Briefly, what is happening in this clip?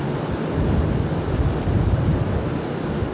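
Wind blowing across the microphone and the rush of the sea on the open deck of a large car ferry underway, over a steady low hum from the ship's engines.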